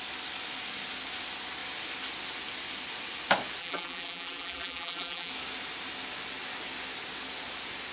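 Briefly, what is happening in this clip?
Shrimp sizzling steadily in oil in a stainless steel pan, with a few sharp taps from stirring.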